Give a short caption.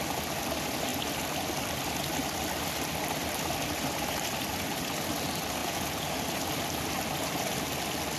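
A stream running steadily: an even, unbroken rush of water.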